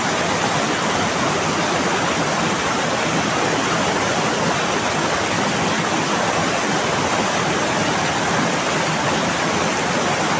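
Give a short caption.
Shallow river rapids rushing over rocks: a steady, full rushing of water.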